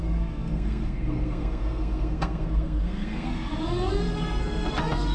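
5-ton electric forklift running with a low rumble. About three seconds in, its electric motor whine rises steadily in pitch as it speeds up, then holds. A single sharp click comes about halfway through.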